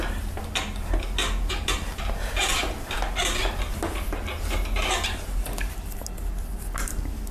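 A cloth duster wiping a whiteboard clean in quick repeated rubbing strokes, then a single sharp click about six and a half seconds in.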